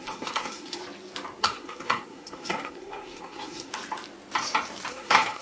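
Slotted spatula stirring thick, wet tomato-onion gravy in a nonstick wok: soft wet scrapes and light clicks, irregular and repeated, over a faint steady hum.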